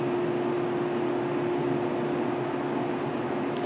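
Steady hum of a standing 115-series electric train's onboard auxiliary equipment: one constant mid-pitched tone over an even fan-like rush. A few faint ticks come near the end.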